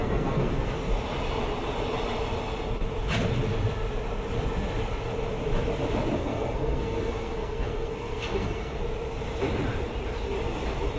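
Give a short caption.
A JR Freight train running past a station platform, its wagons rumbling by steadily.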